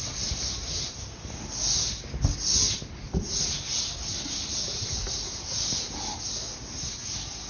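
A board duster wiping chalk off a chalkboard: a quick series of faint, hissing rubbing strokes, with two louder strokes about one and a half and two and a half seconds in.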